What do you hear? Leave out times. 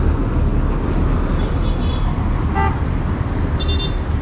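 Road traffic rumbling steadily close by, with a few short, high vehicle horn toots.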